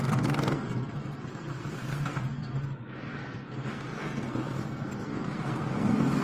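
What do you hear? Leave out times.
A steady low engine-like hum runs throughout.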